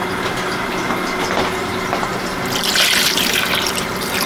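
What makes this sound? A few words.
pouring water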